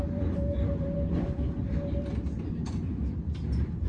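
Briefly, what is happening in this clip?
Tram running along its rails, heard from inside the car: a steady low rumble with scattered clicks and knocks.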